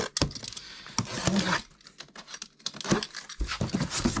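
Utility knife slicing through the packing tape on a cardboard box, then the cardboard flaps pulled open with scraping and rustling, among sharp knocks of the box being handled.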